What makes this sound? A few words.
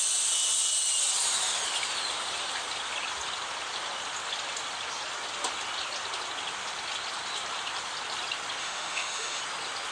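RC helicopter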